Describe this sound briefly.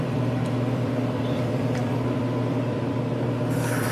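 A steady low hum throughout.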